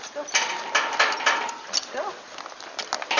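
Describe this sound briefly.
A horse walking on a dirt arena: soft, irregular hoof footfalls with occasional sharper knocks.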